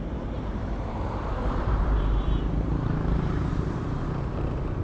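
Honda Vario 125 FI scooter's single-cylinder engine running as it rides along a street, with steady road and wind noise. The sound gets somewhat louder about two seconds in.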